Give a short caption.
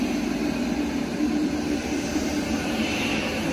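Eufy RoboVac X8 robot vacuum running on shag carpet: a steady whir from its twin suction motors and brushes, with a low hum under it.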